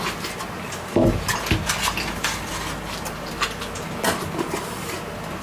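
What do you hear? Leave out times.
Kitchen worktop handling sounds.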